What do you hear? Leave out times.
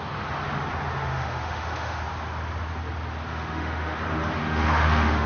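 City street traffic.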